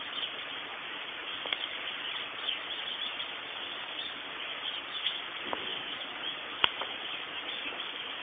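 A cat chewing a fish: a few faint, sharp clicks, the loudest about six and a half seconds in, over a steady hiss of outdoor background noise.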